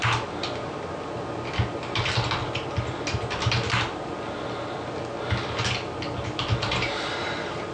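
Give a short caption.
Computer keyboard typing in short bursts.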